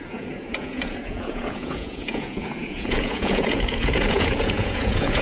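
Mountain bike rolling downhill on a dirt trail: tyres running over dirt and small stones while the bike rattles and clicks over the bumps, getting louder about three seconds in.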